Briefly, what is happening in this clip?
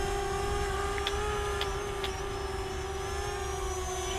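Eachine EX4 quadcopter's brushless motors and propellers whining steadily in flight, the pitch dipping and rising a few times as the throttle changes.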